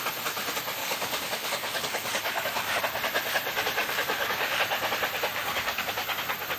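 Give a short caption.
DC-run OO gauge model trains running on the track.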